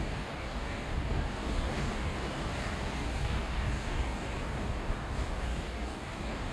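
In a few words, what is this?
wind and waves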